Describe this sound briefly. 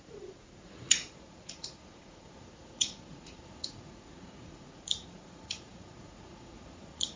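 Craft knife blade scoring a bar of dry soap: about ten sharp, crisp clicks spaced unevenly, with near silence between them.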